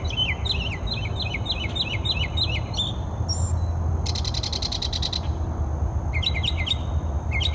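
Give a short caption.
A songbird singing at dawn: short chirped notes delivered in quick runs, each phrase repeated several times before it switches to another, over a steady low rumble.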